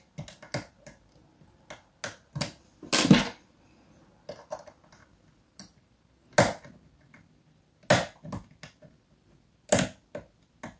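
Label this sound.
lock pick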